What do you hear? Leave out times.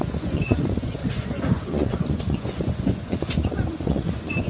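Bus farebox beeping as boarding passengers pay.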